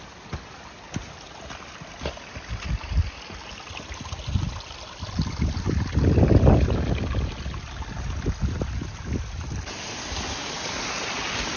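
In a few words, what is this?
waterfall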